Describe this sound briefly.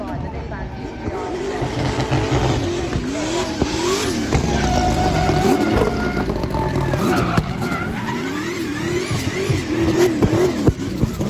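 Drift car's engine revving hard, its pitch rising and falling over and over as the car slides, with tyre squeal and scrubbing.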